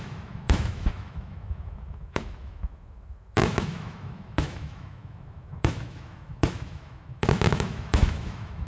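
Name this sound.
fireworks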